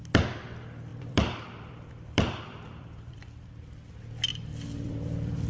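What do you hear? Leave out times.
A felling wedge being hammered into the back cut of a tree.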